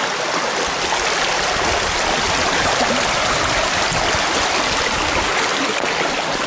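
Small forest creek running: a steady rush of water, with one sharp click a little over five and a half seconds in.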